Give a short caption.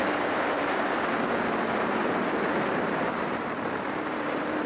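Supermoto motorcycle engine running at road speed, its pitch stepping up and down a few times with throttle and gear changes, under heavy wind rush on the bike-mounted camera's microphone that swells in gusts.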